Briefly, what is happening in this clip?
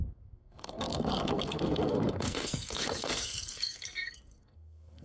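Glass bottles shattering.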